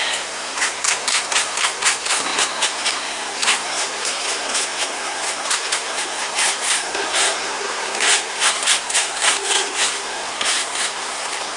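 Hands pressing and smoothing paper mache on a figure: irregular rustling and small crackles of paper.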